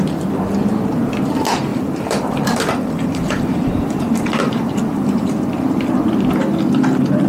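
Doberman licking and gnawing at a whole raw chicken, with wet smacking and slurping and a few sharp clicks, the loudest about one and a half seconds in.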